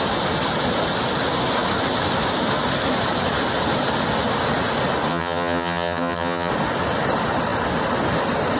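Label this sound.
creek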